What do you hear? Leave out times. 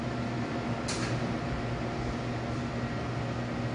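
Steady electrical hum and fan noise from a running variable frequency drive and its control panel.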